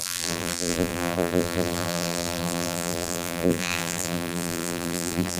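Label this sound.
marker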